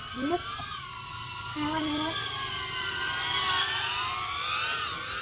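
Micro FPV drone's brushless motors whining, the pitch wavering up and down with throttle and swelling loudest around three and a half to four seconds in.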